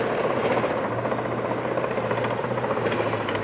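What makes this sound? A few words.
construction machinery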